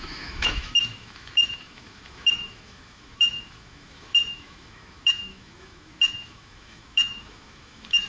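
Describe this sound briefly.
Fingertip pulse oximeter beeping in time with the pulse.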